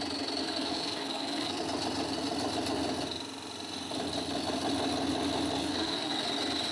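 Wood lathe running while a turning gouge cuts into a spinning wooden blank: a steady machine hum with a high whine over it and the rough scrape of the cut, easing briefly a little past the middle.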